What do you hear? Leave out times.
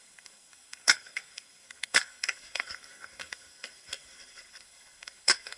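Paintball markers firing in scattered single shots and short quick strings of two or three, sharp pops at varying distances.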